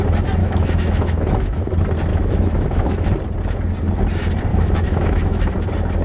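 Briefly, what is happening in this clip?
Polaris RZR side-by-side UTV engine running at a steady pace while driving a rocky dirt trail, with knocks and rattles from the bumpy ride.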